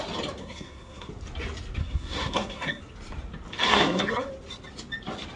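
Scattered knocks, clunks and brief squeaks of a motorcycle being manhandled on a flatbed trailer ramp, with one louder noise about three and a half seconds in.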